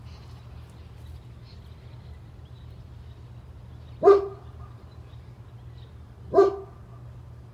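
German Shepherd barking twice, single barks about two seconds apart, the first about four and a half seconds in, over a low steady hum.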